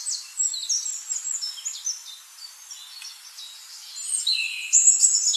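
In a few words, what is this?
bird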